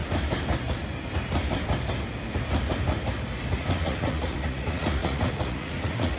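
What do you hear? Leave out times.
Freight train approaching and passing.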